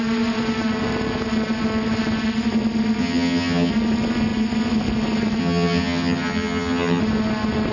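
Flame Wheel 450 quadcopter's brushless motors and propellers droning steadily in flight, a loud buzzing hum picked up close by the camera on board, with rushing air noise beneath.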